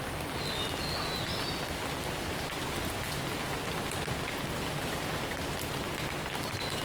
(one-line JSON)
{"title": "水上巷, 埔里鎮桃米里, Nantou County - raindrop", "date": "2016-03-24 09:23:00", "description": "In the woods, raindrop\nZoom H2n MS+XY", "latitude": "23.94", "longitude": "120.92", "altitude": "597", "timezone": "Asia/Taipei"}